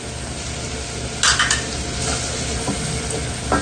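Onion-and-spice sauce base sizzling as it fries in oil in a small stainless steel pot, stirred with a wooden spoon, with a few sharp knocks of the spoon against the pot about one and a half seconds in and a lighter one near the end.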